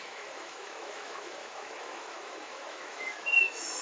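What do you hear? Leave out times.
Steady rush of a waterfall.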